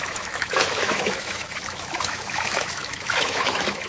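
Water trickling and splashing, with a few brief surges in the flow.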